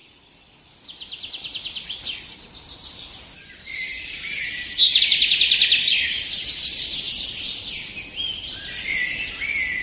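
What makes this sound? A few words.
birds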